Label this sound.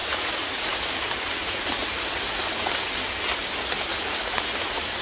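rain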